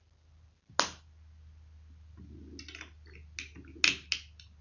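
Small plastic Lego pieces clicking and tapping as they are handled and pressed onto a brick-built model car: a sharp tap about a second in, a scatter of small clicks, then a louder snap about four seconds in.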